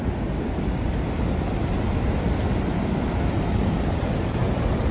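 Steady, deep rush of water from Niagara Falls pouring over the brink, heaviest in the low end and unchanging.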